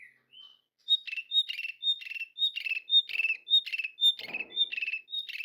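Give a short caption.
Pied starling (jalak suren) calling: a short sliding note.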